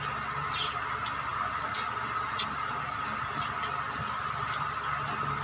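Soft, irregular clicks of chewing and mouth sounds while eating, over a steady faint background hum.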